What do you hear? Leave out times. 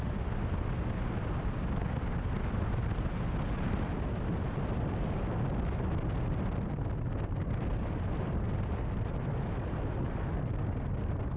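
Cruiser motorcycle riding along at road speed, heard as heavy wind buffeting on the microphone over the engine and tyre noise.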